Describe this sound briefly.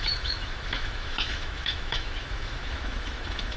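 A bird gives a quick run of four short, high, falling chirps.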